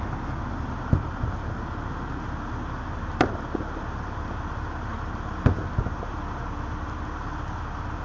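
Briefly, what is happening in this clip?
Aerial fireworks shells bursting at a distance: sharp booms at irregular intervals.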